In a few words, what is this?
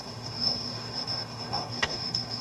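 cricket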